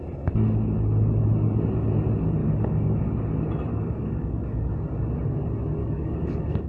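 Mercedes-Benz OH 1521 coach's diesel engine running. About half a second in it steps up sharply to a louder, steady higher speed, holds it for about six seconds, then drops back toward idle near the end.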